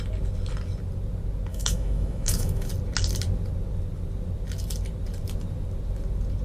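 Raccoon eating. A handful of faint, short crunches come in the middle as it chews, over a faint steady low hum.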